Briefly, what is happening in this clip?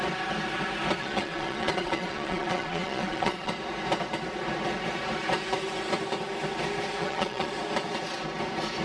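JR East E353 series limited-express electric train passing close by: its wheels click rapidly over rail joints and points, over a steady hum from the train's running gear and motors.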